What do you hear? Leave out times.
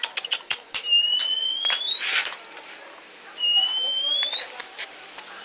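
Caged oriental magpie-robin (kacer): a quick run of about eight sharp clicks.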